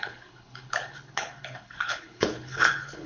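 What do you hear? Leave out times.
Scattered small clicks, taps and rustles of craft materials (paper and small wooden pieces) being handled on a tabletop, over a faint steady low hum.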